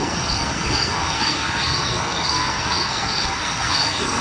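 Night insects chirping in an even rhythm, about two high chirps a second, over a steady faint hiss.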